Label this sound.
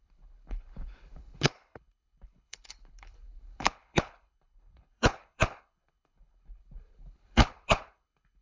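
pistol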